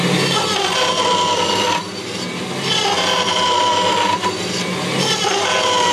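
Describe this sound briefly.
Bandsaw switching on and running, making five short cuts into a wooden block. Each cut adds a steady high whine over the motor.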